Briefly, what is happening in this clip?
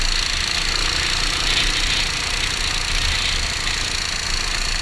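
Kawasaki KLR dual-sport motorcycle riding a gravel road: the single-cylinder engine runs steadily under a continuous crunching rattle of tyres on loose gravel.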